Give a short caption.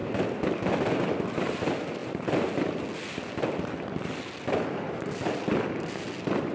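New Year fireworks going off in a continuous barrage: many rapid, overlapping bangs from aerial shells and rockets bursting, with no pause.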